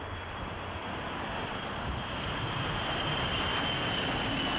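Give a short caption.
The four PS-90A turbofans of an Ilyushin Il-96 at takeoff power as the airliner climbs out overhead.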